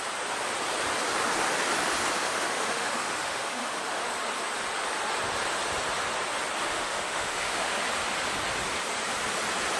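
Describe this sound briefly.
Sea surf washing against a breakwater of concrete wave-breaker blocks.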